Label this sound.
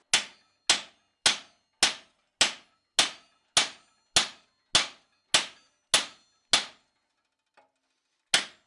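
hammer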